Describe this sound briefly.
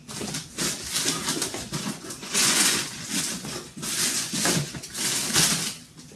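Scattered soft knocks, taps and rustles of someone moving about and handling things in a kitchen, coming irregularly throughout.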